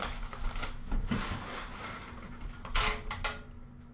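A cardboard hockey card box being handled and turned on a counter: a run of light clicks and rustles, with a louder cluster of clicks about three seconds in.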